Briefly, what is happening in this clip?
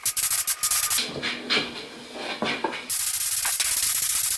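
Compressed-air gravity-feed spray gun hissing as it sprays paint, the hiss cut by many short breaks as the trigger is released and pulled again.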